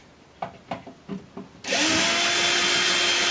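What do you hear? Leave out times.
Electric screwdriver backing screws out of a metal equipment frame in two runs.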